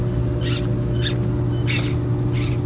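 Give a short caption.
Axial SCX24 RC crawler's small electric motor and gearbox whining steadily, with scattered sharp ticks and clicks as it crawls over rock and bark.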